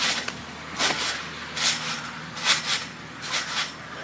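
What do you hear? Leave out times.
Backyard trampoline creaking with each bounce.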